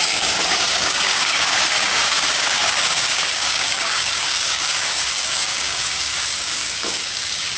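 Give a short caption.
Thin slices of soy-marinated beef frying in hot oil in a wok.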